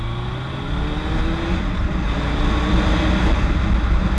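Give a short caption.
Kawasaki Ninja sport motorcycle engine pulling up in pitch as it accelerates, several times, with breaks between pulls as it shifts up. Under it, heavy wind rumble on the microphone.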